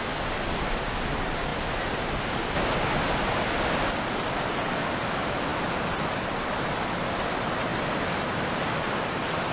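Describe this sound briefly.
Ocean surf breaking.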